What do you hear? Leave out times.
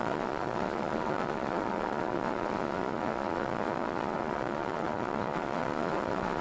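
Car ferry Koningin Beatrix under way, its engines and machinery giving a steady, unchanging drone: a dense hum over an even rushing noise.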